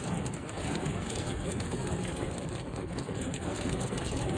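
Heavy rain and hail pelting a car, heard from inside the cabin as a steady hiss with dense small patters.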